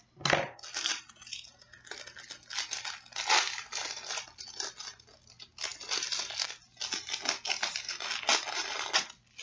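A product's wrapper being torn and crinkled open by hand: a dull thump about half a second in, then bursts of crackling and rustling that stop just before the end.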